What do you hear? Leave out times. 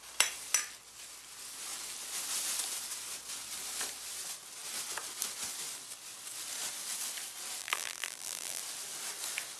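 Crushed chicharon (pork cracklings) pouring out of a plastic bag into a glass bowl: rustling of the bag and crisp pattering of the pieces.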